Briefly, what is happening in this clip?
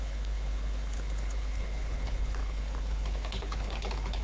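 Typing on a computer keyboard.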